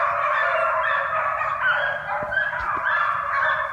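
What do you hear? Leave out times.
A pack of hunting hounds baying together in full cry while running game, many voices overlapping.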